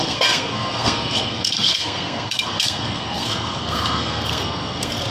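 Metal spatulas scraping and clinking on the frozen steel plate of a rolled-ice-cream stand as the thin layer of ice cream is spread out. Several sharp clinks come in the first three seconds, then steadier scraping.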